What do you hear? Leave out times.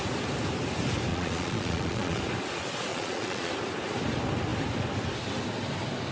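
Moving passenger train running, with wind buffeting the microphone, heard from an open coach door.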